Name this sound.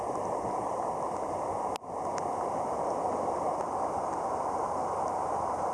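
river water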